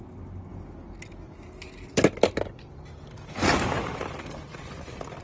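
Small hard objects click and clatter together in a quick cluster of sharp clicks about two seconds in, followed a second later by a short rustling swish, as when toys are handled.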